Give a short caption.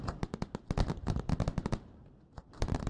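Fireworks display: a dense barrage of aerial shells bursting with rapid bangs and crackling, broken by a few short lulls.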